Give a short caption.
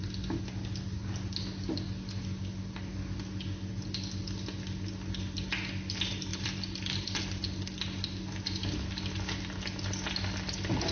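Chicken patties frying in a pan with a steady sizzle, with scattered clicks and scrapes of a fork and tongs against the pan as they are turned. A steady low hum runs underneath.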